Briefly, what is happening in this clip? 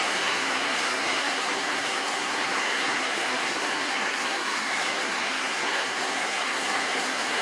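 Steady rain falling: a dense, even hiss of drops with a few faint ticks of single drops here and there.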